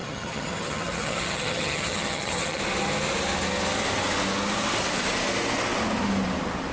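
A road vehicle passing by: a rushing noise that swells over several seconds, peaks about five seconds in, and fades near the end.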